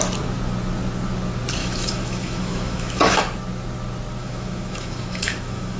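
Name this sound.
pouring water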